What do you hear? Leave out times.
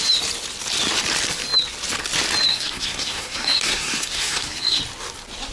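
Rustling leaves and light snaps and clicks as strawberry plants are handled while berries are picked.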